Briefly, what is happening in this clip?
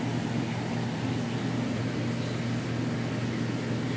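Steady low hum with a hiss over it from running aquarium equipment, unchanging throughout.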